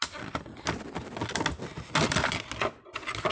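A clear plastic blister pack being torn off its cardboard backing card to free a die-cast toy car: a run of crinkling and cracking of stiff plastic, busiest about two seconds in.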